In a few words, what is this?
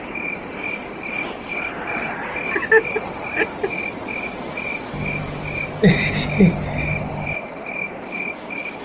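laughter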